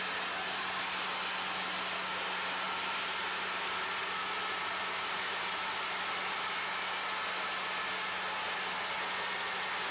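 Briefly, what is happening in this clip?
Kubota ARN460 combine harvester's diesel engine and threshing machinery running steadily under load as it cuts rice, with a steady low hum.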